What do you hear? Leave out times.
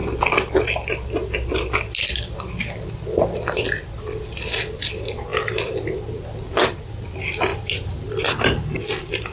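Close-miked chewing and biting of stuffed-crust pizza, with many sharp crunches of the crust throughout.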